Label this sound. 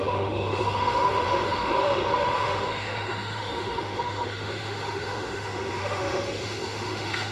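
backhoe engine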